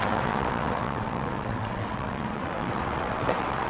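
Piper PA-28 light aircraft's propeller engine droning as it flies away, slowly fading over a steady outdoor rumble with some wind noise.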